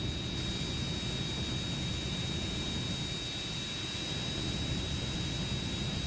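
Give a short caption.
Jet engine running steadily at power: a loud, continuous rush of exhaust with a high, steady whine over it.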